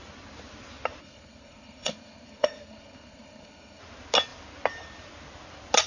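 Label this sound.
clinks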